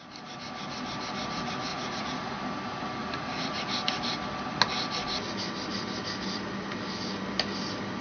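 Metal hand file rasping on a small platinum jewelry part in quick, even strokes, with a few sharp clicks in the second half.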